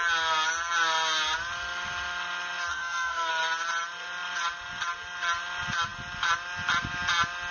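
Small handheld rotary tool with a sanding drum whining as it grinds the front of a hard-plastic fishing lure, rounding off the stub of its removed diving lip. The motor's pitch wavers, and short rasping scrapes come several times in the second half.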